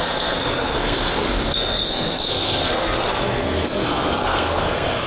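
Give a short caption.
Rubber soles squeaking on a hardwood gym floor: short, high squeaks scattered through, over the echoing murmur of voices in a large sports hall.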